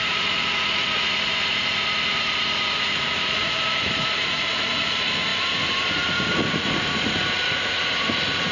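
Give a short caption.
Kubota B3030 compact tractor's three-cylinder diesel running steadily at working revs, driving a front-mounted snowblower through deep snow.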